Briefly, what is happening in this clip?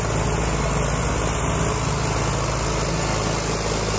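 Diesel engines of a Farmtrac 60 tractor and a Swaraj tractor running together under load as the Farmtrac tows the stuck Swaraj and its loaded trolley on a chain.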